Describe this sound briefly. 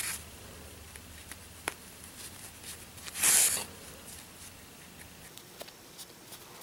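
Yarn being pulled through crocheted fabric with a blunt yarn needle during whip-stitching.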